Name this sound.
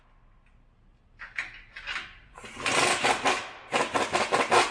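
impact wrench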